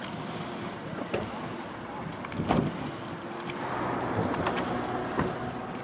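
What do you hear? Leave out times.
Jet ski engine idling in the shallows, with water lapping and wind buffeting the microphone.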